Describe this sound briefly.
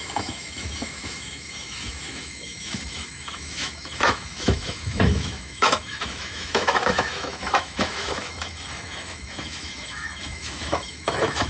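Scattered knocks and scuffs of a puppy playing with a rubber football on artificial turf, jumping and grabbing at the ball, over a steady high-pitched whine.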